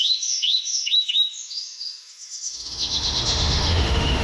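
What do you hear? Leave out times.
A flock of small songbirds calling.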